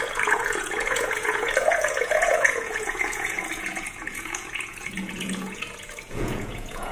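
Fruit juice poured in a thin stream from a height into a glass, splashing into the foaming juice as the glass fills.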